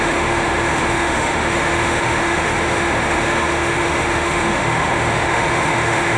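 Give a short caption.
Heavy tire-processing machinery running steadily at one even pitch, the steady hum of an engine-driven power unit.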